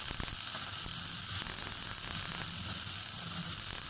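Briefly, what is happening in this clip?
MAG (GMAW) welding arc on steel plate, crackling and hissing steadily as a root pass is run.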